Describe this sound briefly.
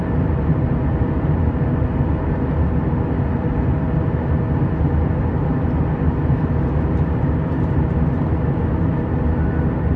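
Airbus A320 jet engines and airflow heard from inside the passenger cabin in flight: a steady rushing noise with a steady hum of several fixed tones over it.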